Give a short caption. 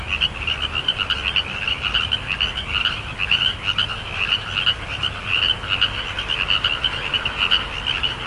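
A dense chorus of many frogs calling at once, a steady, fast-pulsing trill.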